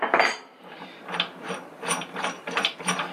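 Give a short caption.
Spanner being worked on the engine mount bolt of an alloy engine casing.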